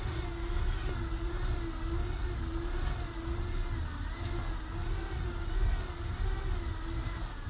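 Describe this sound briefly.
Road bicycle ridden steadily on indoor training rollers: the tyres and roller drums give a continuous whir that wavers slightly in pitch, over a low rumble.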